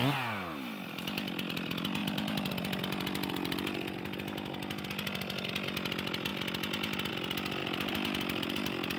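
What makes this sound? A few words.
chainsaw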